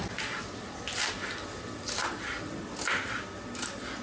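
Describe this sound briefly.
Chicken frying in a kadhai on a gas stove, with a steady low hum and a few sharp knocks of the stirring spoon against the pan.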